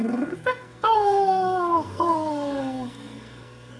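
Baby vocalizing: two drawn-out, high cooing sounds, each falling in pitch, about a second in and about two seconds in.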